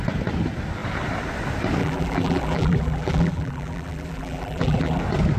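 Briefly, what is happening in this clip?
Aerial fireworks display: shells launching and bursting in an irregular run of booms and sharp cracks, often several close together, with crackling between them.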